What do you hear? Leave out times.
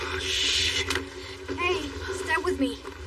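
Short wordless human cries and grunts in a struggle, in two bursts, over a steady low drone.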